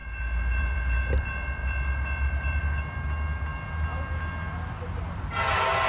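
CSX freight locomotive horn sounding as the train approaches, with a low rumble underneath. The horn is faint at first and becomes much louder about five and a half seconds in.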